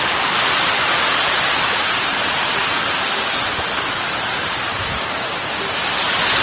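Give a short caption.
Waterfall.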